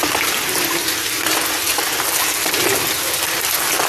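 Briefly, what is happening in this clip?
Rain falling on river water.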